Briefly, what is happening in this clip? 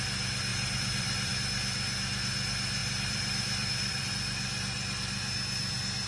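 Dodge Ram diesel pickup idling after a cold start, a steady low engine note with a high, steady whine over it that sounds like a jet engine.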